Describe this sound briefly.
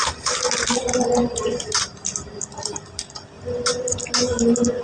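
PCP air rifle being handled between shots: a run of small metallic clicks and scrapes from working the action.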